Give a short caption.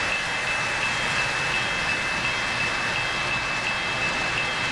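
O-gauge model train running along three-rail track: a steady rolling rumble and hiss of wheels and motors.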